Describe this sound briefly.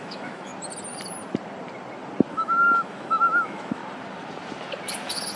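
Small birds calling over quiet forest background.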